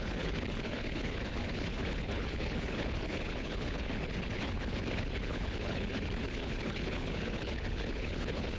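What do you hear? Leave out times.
Loud, steady roar of a C-17's turbofan engines and rushing slipstream inside the cargo hold with the rear ramp open in flight.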